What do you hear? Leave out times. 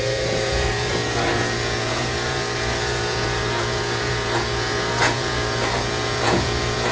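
Electric dog grooming clippers fitted with a #7 blade running steadily as they shave a Shih-Tzu/Poodle's body coat, with a few light knocks now and then.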